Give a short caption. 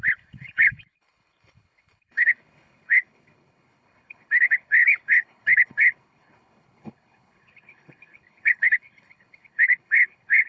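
European bee-eaters calling: short rolling 'prruip' notes, singly and in quick bunches of two to five.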